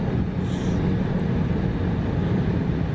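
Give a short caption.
Steady cabin noise of an Embraer 175 taxiing, with its GE CF34 turbofans running at low power and a low rumble throughout.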